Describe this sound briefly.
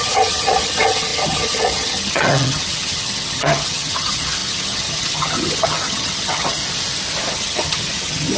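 Green beans sizzling in oil in a nonstick frying pan, with a utensil clacking against the pan as they are stirred.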